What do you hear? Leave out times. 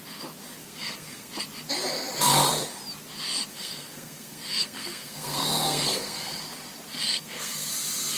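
Sleeping baby boy breathing in quick, even breaths, faint and close.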